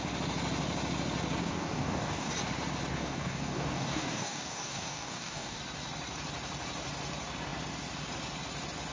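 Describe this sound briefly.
Homemade bandsaw sawmill running, its blade cutting lengthwise through a teak log over the steady hum of the machine's motor.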